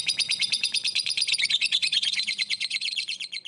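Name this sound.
lovebird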